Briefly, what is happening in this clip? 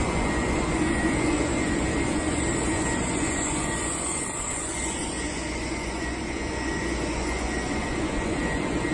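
Steady machinery noise of a power-cable extrusion line running: motors and drives of the take-up reel and belt haul-off humming, with a faint steady whine above.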